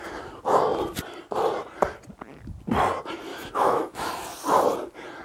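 A man breathing hard and fast during strenuous exercise: heavy, rushing breaths about one a second.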